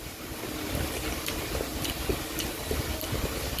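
Low, steady background rumble of room noise with a few faint ticks, heard in a pause between speech.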